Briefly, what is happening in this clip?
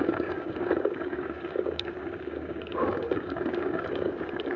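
Mountain bike climbing slowly on a snowy trail: steady tyre noise on snow, with frequent small clicks and rattles from the bike.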